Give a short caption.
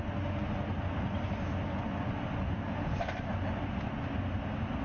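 Route bus heard from inside its cabin while driving: the engine's steady drone mixed with road and tyre noise.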